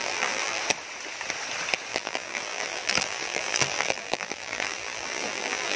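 Steady rain, with heavy drops tapping irregularly on an umbrella close overhead.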